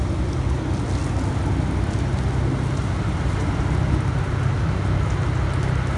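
Steady rain falling, with a low, steady rumble underneath.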